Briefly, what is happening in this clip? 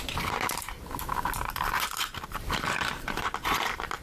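Chewing gum close to the microphone: a continuous, irregular run of sticky, wet clicks and crackles.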